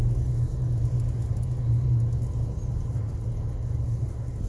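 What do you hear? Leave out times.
Low, steady rumble of a car driving slowly over a snow-covered road, heard from inside the cabin, with scattered light knocks from the ride.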